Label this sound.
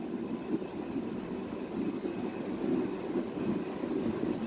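machine hum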